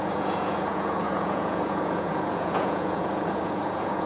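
Electric blender motor running steadily, blitzing kimchi paste of garlic, ginger, chilli and stock, with one light knock about three seconds in.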